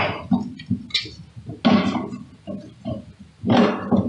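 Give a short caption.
Garbage disposal unit knocking and scraping against the sink's metal mounting ring as it is lifted and fitted into place: irregular knocks and rattles.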